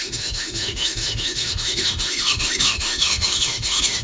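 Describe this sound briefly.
Nitro-V steel gyuto knife blade stroked back and forth on a coarse 120-grit Shapton Kuromaku whetstone (aluminium oxide with a ceramic binder): a steady gritty rasp of steel grinding on stone as the first edge is raised.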